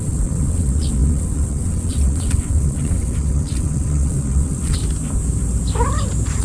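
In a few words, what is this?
kitten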